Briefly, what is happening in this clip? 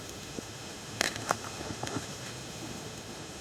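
Steady hiss of wind and small waves on a lake.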